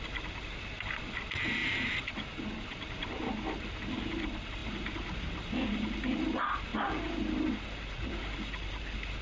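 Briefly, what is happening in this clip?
Puppies playing, with short low growls in bursts and a few sharp knocks and clicks over a steady background hiss.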